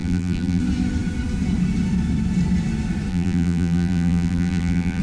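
Steady low rumble with a constant hum from a river-ride boat moving along its water channel.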